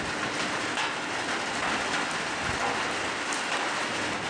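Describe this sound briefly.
Hard rain falling steadily: a dense, even hiss, with now and then a sharper click of a drop striking close by.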